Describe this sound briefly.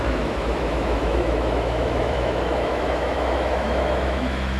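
Subway train running through a tunnel, heard inside the passenger car: a steady deep rumble of wheels on the rails with a low motor hum.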